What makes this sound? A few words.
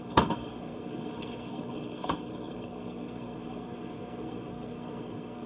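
handling noise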